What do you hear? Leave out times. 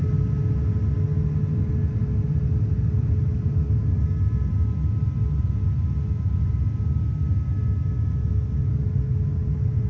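Airbus A350 cabin noise in flight: a steady, loud rumble with a few faint steady tones over it.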